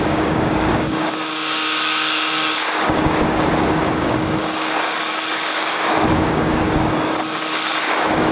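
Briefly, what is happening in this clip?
Light aircraft's engine and propeller droning steadily in flight, with wind rushing over the microphone in uneven surges.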